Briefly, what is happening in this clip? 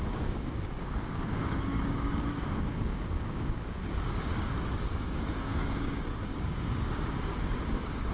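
Heavy wind noise on the microphone at motorway speed, over the steady drone of a KTM 890 Duke R's parallel-twin engine as the bike accelerates from about 130 to over 150 km/h in a high gear.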